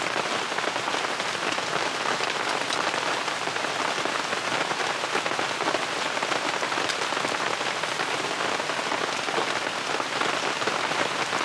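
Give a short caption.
Steady rain falling on a tarp overhead, the noise of the rain dotted with many small drop ticks.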